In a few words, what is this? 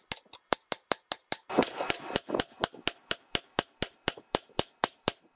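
hammer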